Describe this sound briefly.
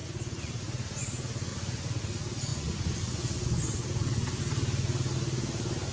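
A steady low engine-like rumble, like a motorbike running nearby.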